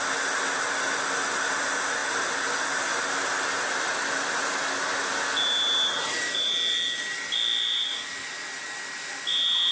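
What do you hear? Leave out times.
Hair dryer blowing steadily on a fixed-temperature heat detector, with a thin steady whistle in its noise.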